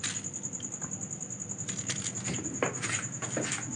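Small knife cutting peaches held in the hand: faint scattered scrapes and clicks as the blade cuts through the fruit and pieces drop onto a china plate. A steady high thin tone runs underneath.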